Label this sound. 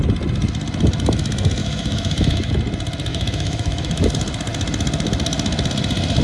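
tractor engine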